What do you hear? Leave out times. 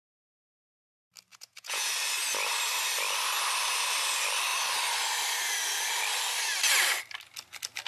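Old Bosch mains-powered hammer drill running in spurts.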